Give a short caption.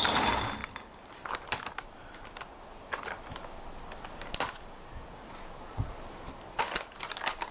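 Plastic bag of chocolate chips crinkling and rustling as it is handled.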